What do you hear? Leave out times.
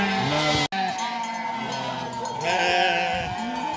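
Small livestock bleating over and over, several calls overlapping.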